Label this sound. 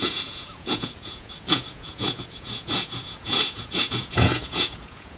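laughter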